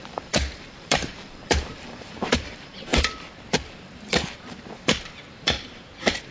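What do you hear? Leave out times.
A farm animal bleating several times.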